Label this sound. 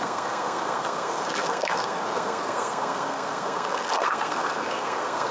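sea birds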